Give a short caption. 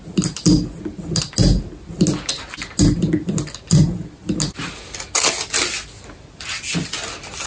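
Rubber brayer rolled back and forth over an aluminum-foil lithography plate.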